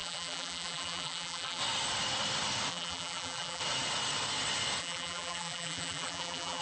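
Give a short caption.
Sawmill band saw ripping a wattle (acacia) log into planks: a steady hiss and whine of the blade cutting through the wood.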